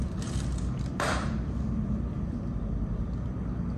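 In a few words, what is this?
plastic bag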